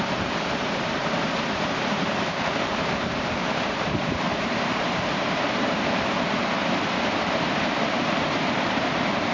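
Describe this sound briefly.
Whitewater rapids rushing over a concrete drop.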